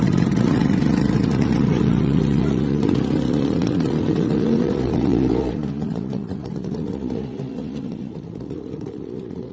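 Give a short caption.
Motorcycle engine running as it is ridden, its pitch rising and falling with the throttle.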